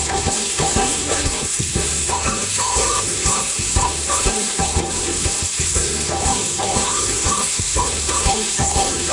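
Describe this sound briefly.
Pork belly with garlic, onion and ginger frying in oil in a pot, sizzling steadily, with a metal spoon stirring it now and then. A repeating tune with a steady beat plays underneath.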